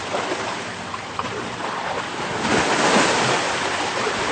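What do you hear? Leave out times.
Sea waves washing ashore, mixed with wind buffeting the microphone.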